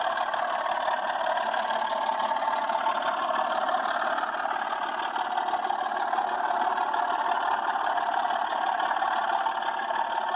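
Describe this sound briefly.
Model railway train running steadily along the track, a continuous whirring and rolling of its electric motor and wheels on the rails, heard from on board.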